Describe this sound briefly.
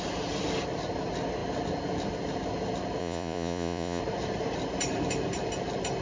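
Diesel-electric locomotive engine idling steadily, heard from inside the cab while the locomotive stands still.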